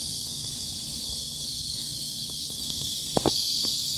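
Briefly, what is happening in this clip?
A steady, high-pitched chorus of cicadas buzzing without a break.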